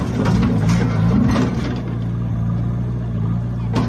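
JCB backhoe loader's diesel engine running steadily at low revs, with several sharp knocks in the first two seconds.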